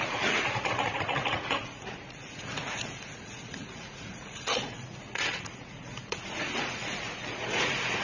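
Fingers handling parts inside an opened laptop: scraping and rustling, with three sharp clicks about a second apart a little past the middle.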